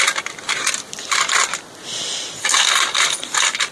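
Small metal stud earrings clicking and clinking against each other and the box as someone rummages through a box of jewellery, with handling rustle and a brief soft hiss about halfway through.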